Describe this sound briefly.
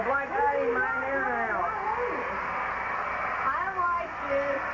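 People talking and laughing indistinctly over a steady hiss.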